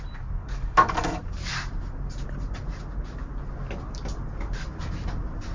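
Bamboo door of the cottage room moving, with a short creak and knock about half a second in, then faint scattered clicks and knocks.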